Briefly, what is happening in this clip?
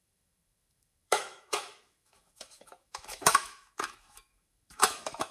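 Small plastic capsules, toy pieces and a glitter tube being handled, with short bursts of plastic clicking and scraping.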